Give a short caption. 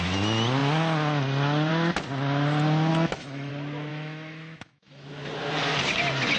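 Three World Rally Cars, turbocharged four-cylinder engines, in three separate cuts: each revs hard through a corner with the pitch dropping on the brakes and climbing again through the gears.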